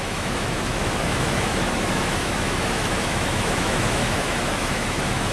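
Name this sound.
wind and waves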